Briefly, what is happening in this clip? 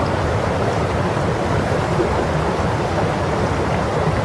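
Shallow river babbling over a stony gravel bed: a steady, even rush of flowing water.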